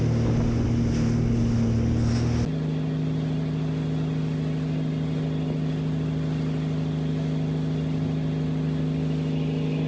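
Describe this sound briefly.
Boat engine running at a steady drone over rushing wake water and wind on the microphone. The tone and mix change suddenly a few times.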